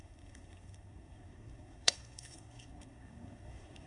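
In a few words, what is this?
click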